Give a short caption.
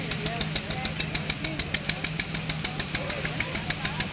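A machine runs with a steady low drone and fast ticking.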